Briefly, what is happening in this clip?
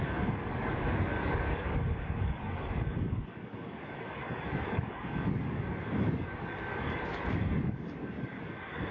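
Antonov An-124's four D-18T turbofan engines held at high power in an engine run-up before takeoff: a steady jet noise with a fixed fan whine over a low rumble that rises and falls.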